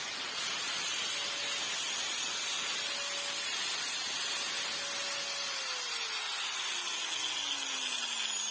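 Metabo angle grinder's carbon-brush motor running with no disc on the spindle, on a test run after a no-power repair: a loud steady whine. About six seconds in, its pitch begins to fall steadily.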